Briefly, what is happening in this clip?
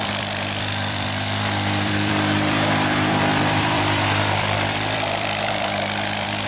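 ATV engine held at high revs while its rear tyres spin on pavement in donuts and a burnout.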